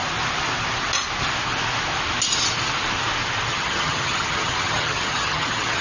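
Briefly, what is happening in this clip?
Metal serving utensil clinking against a stainless steel wok and a ceramic bowl while soup and greens are served out.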